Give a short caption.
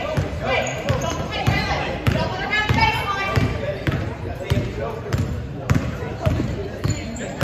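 A basketball bouncing on a hardwood gym floor during play, with voices from the court and stands ringing in the hall.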